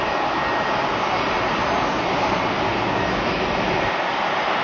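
Airbus A319-111's CFM56 turbofan engines running steadily as the airliner rolls down the runway: an even rushing jet noise with a faint thin whine held through it.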